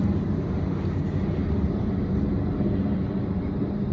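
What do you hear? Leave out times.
Heavy-lift helicopter flying with a load slung on a long cable, heard as a steady low rotor and engine rumble.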